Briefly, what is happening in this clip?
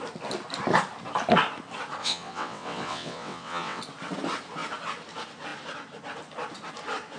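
Two dogs play-wrestling on a carpet, panting hard, with a few louder short sounds as they mouth and tussle.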